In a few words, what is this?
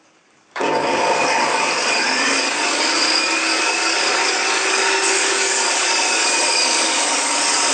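table saw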